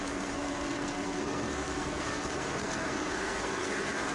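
Steady cabin noise of a car driving: the rush of tyres on the road with a low engine hum that shifts slightly in pitch about halfway through.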